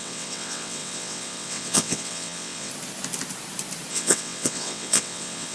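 A few faint, isolated computer keyboard keystrokes in near silence: two close together about two seconds in, then three more spaced out from about four seconds in.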